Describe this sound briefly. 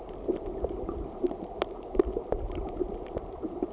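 Water sounds picked up by a camera underwater: a steady, muffled gurgling wash with scattered sharp clicks throughout.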